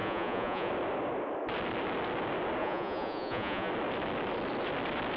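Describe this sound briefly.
A large fire catching all at once as a flare sets it off.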